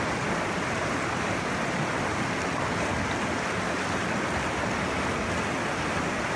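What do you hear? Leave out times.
Shallow river rushing over rocks in rapids, a steady continuous rush of water.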